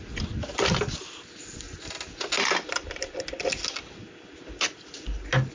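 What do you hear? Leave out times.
Irregular clicks, clinks and light knocks of small metal engine parts and fittings being handled, some much louder than others, with no engine running.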